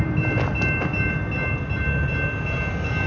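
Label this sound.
crossing bell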